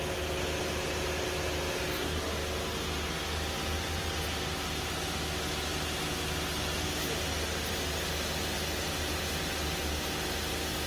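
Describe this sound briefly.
Sandvik DD320 jumbo drill rig's engine and hydraulic power pack running steadily while the booms are moved on the control levers.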